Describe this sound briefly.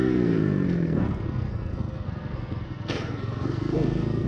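125cc dirt bike engine running under way. Its pitch climbs and drops several times as the rider accelerates and eases off, settles to a steadier, lower note for a while.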